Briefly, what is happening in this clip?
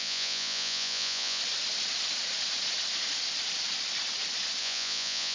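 Waterfall pouring down a rock face: a loud, steady rushing hiss of falling and splashing water that grows a little louder as it goes on.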